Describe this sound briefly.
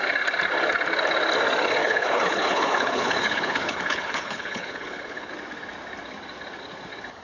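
O gauge model freight train running past on the track: a steady rolling noise with light clicking from the wheels.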